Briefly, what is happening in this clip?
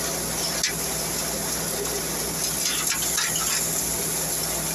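Tractor-driven wheat thresher running steadily: a constant engine hum under the noise of the spiked threshing drum turning with straw inside, with a few brief clicks.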